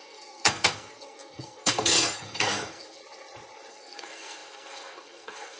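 A spoon knocking and scraping against a cooking pot, with two sharp clinks about half a second in and a louder clatter around two seconds in.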